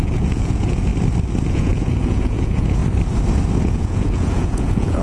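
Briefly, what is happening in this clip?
BMW F800GS parallel-twin motorcycle cruising at a steady road speed: a steady mix of engine and wind noise on the microphone.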